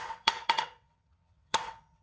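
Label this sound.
hammer and anvil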